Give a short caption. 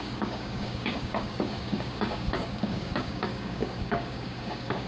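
A wooden spatula taps and scrapes against a frying pan as chopped naga-negi and corn are stir-fried over a sizzle, with a steady low hum underneath.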